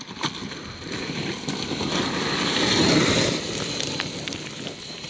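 Talaria MX4 electric dirt bike climbing a gravel hill: a rushing sound that swells about three seconds in and then fades, with a faint steady high whine through it.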